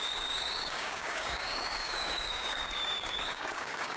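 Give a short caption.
Studio audience applauding steadily.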